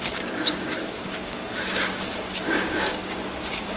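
Quarter-inch nut driver backing out a small screw from the metal bracket of a radio's dial-light diffuser: faint scraping with a few light clicks.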